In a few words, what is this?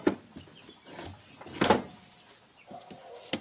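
snap ring pliers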